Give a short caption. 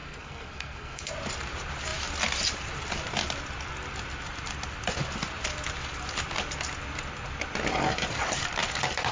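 Cardboard boxes being handled and shifted: irregular knocks, taps and rustles of cardboard.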